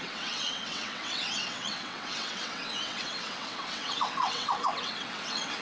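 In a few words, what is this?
oriole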